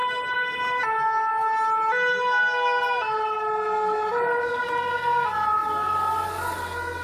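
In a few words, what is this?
siren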